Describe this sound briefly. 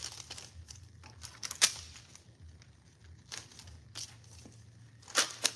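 Rolls of paper adhesive labels and their backing liner being handled and unwound by hand while loading a labeling machine.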